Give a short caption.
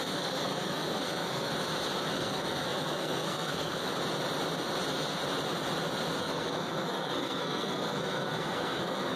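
Miyano LM-21 four-spindle CNC turning center running with its 8-inch chucks spinning: a steady, unchanging machine noise.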